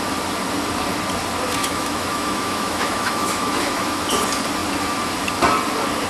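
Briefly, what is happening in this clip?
Steady room hum of ventilation with a thin, faint high whine running through it. A few light clicks come over it.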